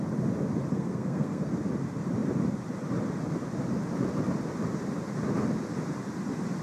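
Strong gusty wind buffeting the microphone: a steady low rumble that swells and eases with the gusts.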